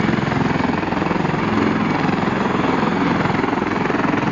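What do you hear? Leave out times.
Heavy-lift helicopter running close by: a loud, steady rotor and engine noise at an even level.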